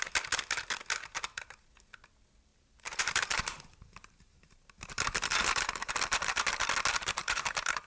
Sound effects > Objects / House appliances
Boneco de plástico articulado - articulated plastic doll
A plastic soldier doll recorded in a professional studio. Shaken, twisted.
toy, childs-toy, plastic